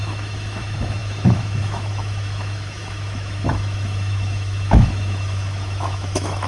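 A steady low hum with a few knocks and thumps, the loudest about four and a half seconds in.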